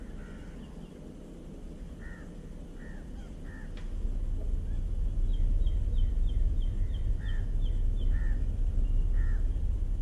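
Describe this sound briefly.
Crows cawing again and again in runs of short, harsh calls.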